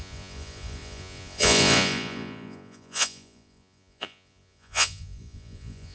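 A single loud shot from a Swiss M1911 infantry rifle (7.5×55mm Swiss) about one and a half seconds in, with a short echoing tail. It is followed by three sharp metallic clicks about a second apart as the straight-pull bolt is worked.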